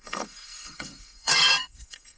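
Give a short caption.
Pencil scratching across rough-sawn lumber in short strokes, marking a line along a speed square.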